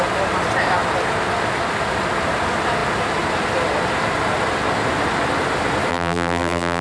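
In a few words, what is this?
bus engine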